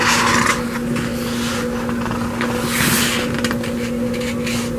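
Glossy photobook pages being turned by hand: a paper rustle just after the start and another about three seconds in, with a few light paper clicks, over a steady low hum.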